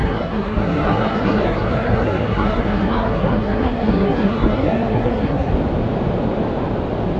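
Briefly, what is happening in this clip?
Steady city street ambience: a continuous rumble of traffic and trains, with voices of passersby now and then.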